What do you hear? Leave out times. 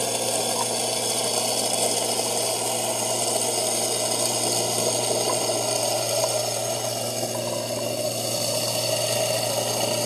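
Boat motor heard underwater, a steady drone whose tones slowly fall in pitch, over a constant low hum, with a few faint clicks.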